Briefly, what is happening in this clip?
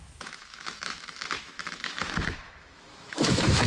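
A felled tree, about 25 inches across, crashing down.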